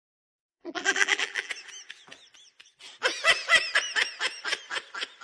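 Laughter starting about half a second in, after a moment of silence: a fast run of giggling bursts that grows denser about two and a half seconds in.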